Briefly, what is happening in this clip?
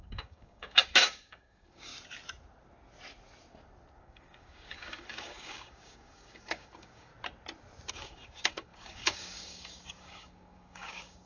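Metal and plastic parts of a Bosch GTS 635-216 table saw being handled. There are scattered clicks, knocks and short scrapes.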